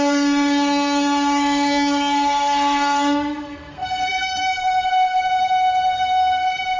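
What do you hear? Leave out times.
Train horn blowing two long steady blasts.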